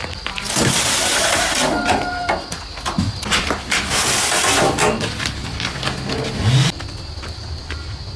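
Sand pouring from a tipped metal wheelbarrow onto a concrete floor, in two hissing rushes, about a second in and again, louder, around four seconds, with the wheelbarrow's metal rattling and clanking in between.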